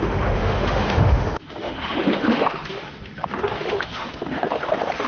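Kayak paddling on a river, with water splashes and drips from the paddle. A heavy low rumble on the microphone cuts off suddenly about a second in, leaving quieter, irregular water sounds.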